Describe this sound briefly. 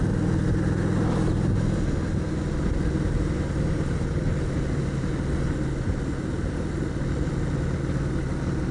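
Motorcycle engine running on the move, with steady wind and road noise.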